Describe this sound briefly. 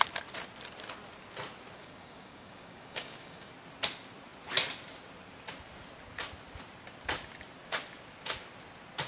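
Rustling of dry brush and clothing with handling clicks as an angler moves on a riverbank.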